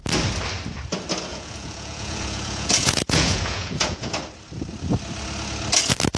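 Truck-mounted heavy anti-aircraft gun firing three short bursts of two or three shots each, about three seconds apart, with a steady rumble in between.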